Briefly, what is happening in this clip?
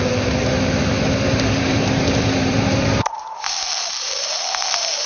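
Bus engine and road noise heard from inside the bus.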